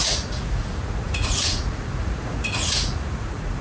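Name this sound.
camera shutter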